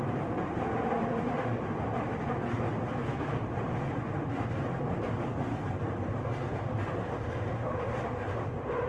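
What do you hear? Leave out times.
Toei Mita Line 6500 series train running, heard from inside its front car.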